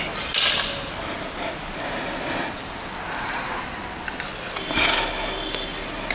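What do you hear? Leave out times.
Chalk scraping on a blackboard along the edge of a plastic set square as angle lines are drawn.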